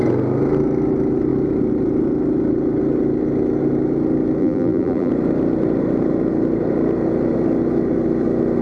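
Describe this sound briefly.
Coleman CT200U mini bike's single-cylinder four-stroke engine under throttle while riding on snow.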